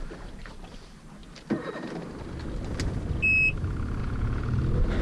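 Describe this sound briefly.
Scattered clicks and knocks of fishing tackle being handled on a boat deck.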